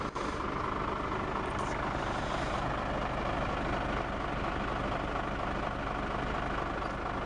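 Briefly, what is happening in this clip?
Nissan Diesel heavy truck tractor unit's diesel engine idling steadily, with a constant low hum.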